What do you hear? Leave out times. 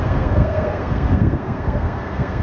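Airbus A330 jet engines at taxi power.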